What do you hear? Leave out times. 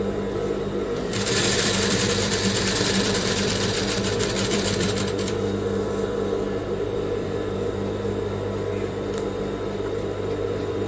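Industrial lockstitch sewing machine stitching lace trim onto a fabric collar. Its motor hums steadily.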